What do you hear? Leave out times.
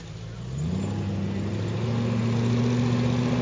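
Range Rover's V8 engine revving hard under load on a steep muddy climb. A short rev rises and falls.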